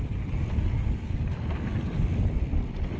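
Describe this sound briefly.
Wind buffeting the GoPro microphone of a mountain bike riding fast down a dirt flow trail, with the rumble of tyres on packed dirt.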